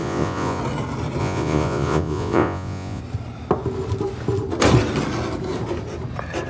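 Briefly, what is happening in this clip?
Rubbing and scraping on the sealed metal liner of a wooden ammunition crate, with scattered sharp knocks and clicks as it is handled.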